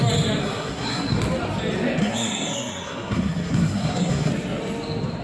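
A basketball bouncing on a hardwood gym floor amid players' indistinct voices, echoing in a large hall, with one loud thud near the end.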